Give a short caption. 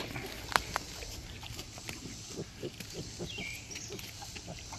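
A sow and her piglets grunting and rooting on dry, twig-strewn ground, with scattered crunching clicks.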